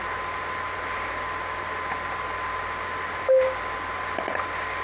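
Online poker client's short alert tone sounding once as the player's action buttons come up, followed a second later by three quick clicks. All of it sits over a steady hiss with a faint high tone underneath.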